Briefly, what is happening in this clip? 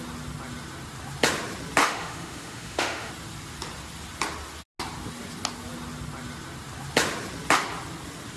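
Fastballs smacking into catchers' leather mitts in a bullpen.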